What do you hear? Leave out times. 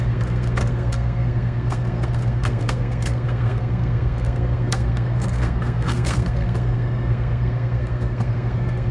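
ThinkPad T420 keyboard being pushed and slid loose from the laptop's frame, its plastic keys and frame clicking and rattling at irregular moments, over a steady low hum.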